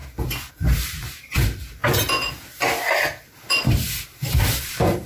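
Hands handling a thin sheet of rolled dough and brushing a starch-dusted kitchen worktop: a run of about eight short, irregular knocks and taps against the counter.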